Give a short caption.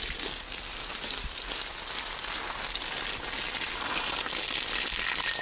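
Kitchen tap running onto plantains and into a stainless steel sink as they are rubbed clean by hand: a steady splashing hiss that swells and eases.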